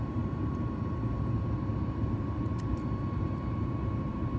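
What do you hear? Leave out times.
Steady cabin noise of a Boeing 737 MAX in its climb: the low rumble of its CFM LEAP-1B engines and rushing air, with a steady whine running above it.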